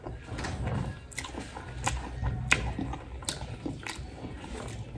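A person slurping and chewing noodles close to the microphone: faint wet mouth sounds with a few short sharp clicks.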